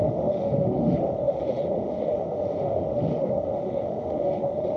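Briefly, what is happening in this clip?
Steady rolling noise of wheels on an asphalt path, with wind and small knocks and rattles, heard through the action camera's protective case.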